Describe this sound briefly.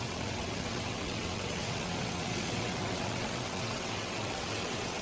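Water circulating through live-bait tanks, spraying and splashing into the water: a steady rushing hiss with a steady low hum underneath.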